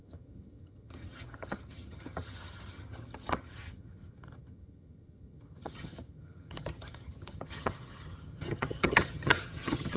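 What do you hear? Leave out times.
Paper shopping bag and cardboard gift box being handled and unwrapped: irregular rustling and crinkling of paper, with scattered light knocks and clicks.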